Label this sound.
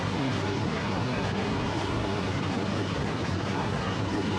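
room noise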